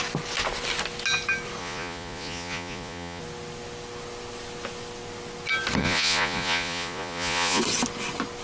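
Mineral spirits squirted from a plastic dispenser into the float bowl of a Rochester B one-barrel carburetor, liquid splashing and trickling amid small clicks of handling, with a sharp knock about five and a half seconds in.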